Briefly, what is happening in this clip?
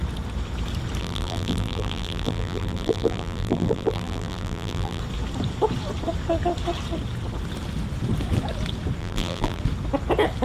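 A flock of hens foraging in bare dirt, with scattered small ticks of pecking and scratching and a few soft clucks.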